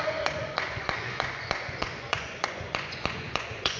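Steady rhythmic hand clapping, about three sharp claps a second at a very even pace, echoing in a gym.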